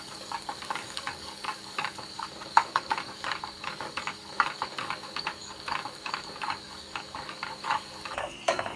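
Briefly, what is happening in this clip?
Garlic, ginger, dried chillies and hotpot paste sizzling in hot oil while a ladle stirs them, clicking and scraping against the stainless steel pot many times at an uneven pace.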